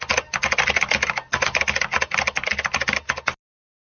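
Fast computer-keyboard typing clicks, a dense run of key presses with a short break about a third of the way through, stopping shortly before the end.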